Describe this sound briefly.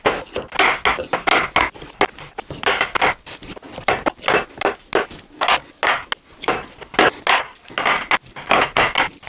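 Mallet blows on a wood chisel, chopping waste wood out of a joint.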